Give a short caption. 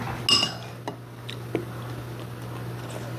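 A few light clinks and knocks, like dishes or cutlery being handled, over a steady low hum.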